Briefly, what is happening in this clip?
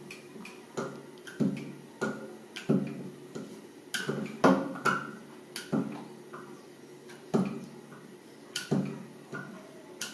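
Wooden rolling pin rolling out paratha dough on a round wooden chakla.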